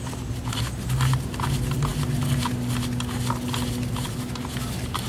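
Irregular light clicks and ticks of metal on metal as the blade nut of a handheld power saw is tightened by hand, over a low steady hum.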